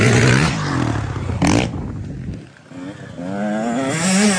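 Motocross dirt bike engine. In the first second and a half its note falls in pitch. After a brief lull it comes back louder, rising and wavering as the rider works the throttle on the approach.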